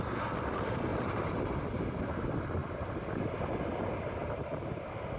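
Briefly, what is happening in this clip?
Boeing 737 jet landing.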